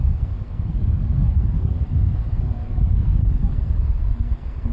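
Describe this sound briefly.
Wind buffeting the camera's microphone, a low, uneven rumble.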